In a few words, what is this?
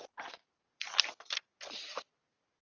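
paper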